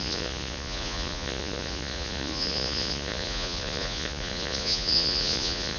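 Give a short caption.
Domestic cat purring steadily close to the microphone, a continuous low rumble, with a few light clicks from the metal knitting needles being worked.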